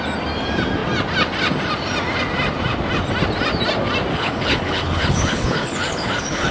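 A flock of birds calling in many quick, overlapping chirps, over a steady low rumble.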